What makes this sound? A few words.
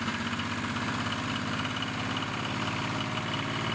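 truck engine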